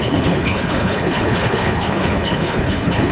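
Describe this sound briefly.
Mixed freight cars (covered hoppers, autoracks, tank cars) rolling steadily past close by. A continuous rumble of steel wheels on rail, with clicking as the wheels cross the rail joints.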